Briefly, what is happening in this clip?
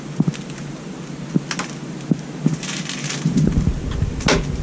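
Scattered sharp clicks and crackles.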